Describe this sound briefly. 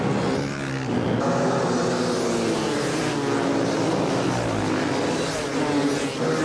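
A pack of dirt bikes racing together, many engines at once, each revving up and falling back so the pitches rise and fall over one another.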